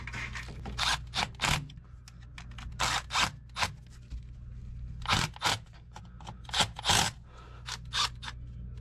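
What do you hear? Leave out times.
Cordless drill/driver tightening the hose-clamp screws of a no-hub coupling on a drain pipe, run in short, quick pulses that come in clusters, over a steady low hum.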